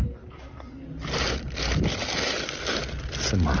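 Clear plastic bags around toys crinkling as hands rummage through them, starting about a second in.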